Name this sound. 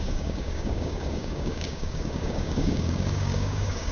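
jeep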